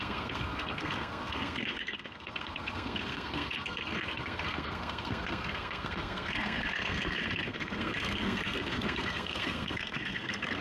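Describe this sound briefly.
Underwater sound inside a crab trap: a steady engine-like drone carried through the water, overlaid with dense clicking and scraping as crabs crawl over the camera housing and the wire mesh.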